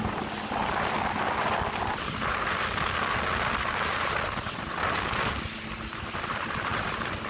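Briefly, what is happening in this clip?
Jet ski engine running steadily under way.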